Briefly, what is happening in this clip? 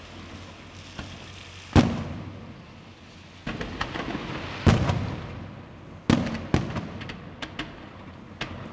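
Aerial fireworks of a Maltese kaxxa infernali.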